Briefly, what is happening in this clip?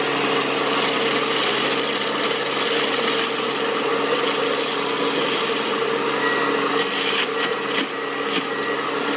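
Prentice wheeled forestry mulcher running, its rotor head grinding brush and wood: a steady machine hum under a constant hiss.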